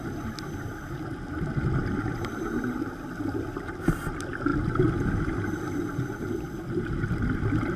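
Underwater sound picked up inside a camera's waterproof housing: a steady, muffled rumble of water, with a few sharp clicks and a brief hiss a little after three and a half seconds in.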